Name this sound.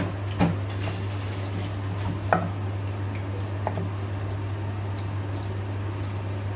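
kitchen utensils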